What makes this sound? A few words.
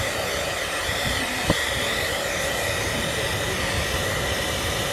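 noise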